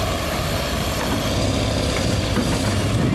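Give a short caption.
John Deere 690B excavator's six-cylinder turbo diesel engine running steadily under working load as the machine digs and swings its bucket, the engine note shifting a little as the hydraulics take load.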